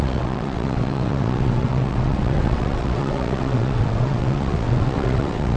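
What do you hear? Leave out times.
Steady city ambience: a continuous rumble and hiss of distant traffic and wind.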